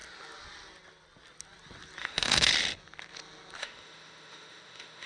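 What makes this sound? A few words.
drone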